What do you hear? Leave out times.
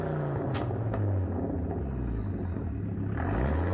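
A 1995 Audi UrS6's 2.2-litre turbocharged inline-five, already warm, runs through a straight-pipe exhaust.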